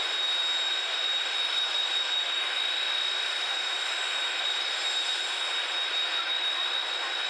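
Jet engines running steadily: a constant high whine over an even rush of engine noise.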